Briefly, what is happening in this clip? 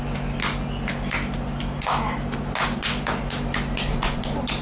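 Hands clapping in a two-person hand-clapping game, own claps alternating with palm slaps against the partner's hands.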